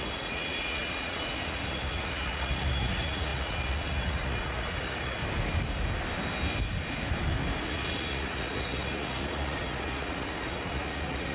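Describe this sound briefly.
Jet engines of an American Airlines DC-10-10 wide-body airliner (three General Electric CF6-6 turbofans) running at taxi power: a steady rumble with a high, even whine.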